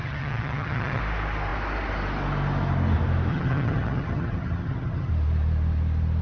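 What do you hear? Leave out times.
Diesel-electric locomotive approaching at low speed.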